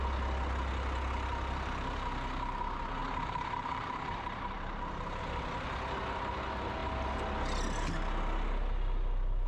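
Cement mixer truck's diesel engine running steadily at idle. About seven and a half seconds in there is a short hiss, after which the engine is heard duller and lower from inside the cab.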